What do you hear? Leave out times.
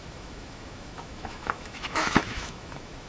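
Glossy pages of a photo book being turned by hand.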